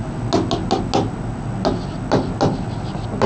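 Marker pen writing on a whiteboard: a string of irregular short taps and scratchy strokes as letters are written, a few with a faint squeak.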